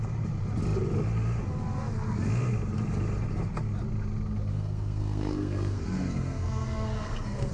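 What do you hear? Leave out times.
An engine running steadily, with people's voices over it.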